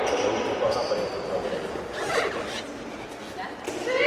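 Handball bouncing and hitting the floor in a sports hall, a few scattered knocks ringing in the big room, with voices of players and spectators calling out.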